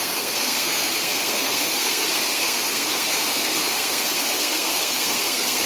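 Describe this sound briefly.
Waterfall, water falling and splashing in a steady, unbroken rush.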